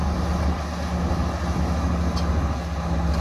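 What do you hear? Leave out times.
Heavy earthmoving machine's diesel engine running steadily under load, its low drone dipping briefly a few times.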